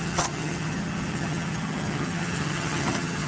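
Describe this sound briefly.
John Deere four-cylinder diesel engine of a backhoe running.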